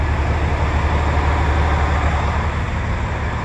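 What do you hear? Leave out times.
Volvo D13C diesel truck engine idling steadily, heard from inside the cab.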